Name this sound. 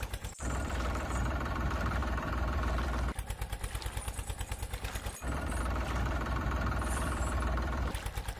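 tractor engine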